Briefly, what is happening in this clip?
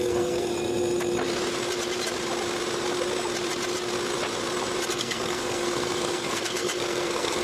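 Wooden boards clattering and knocking together as they are handled and stacked, over a steady machine hum.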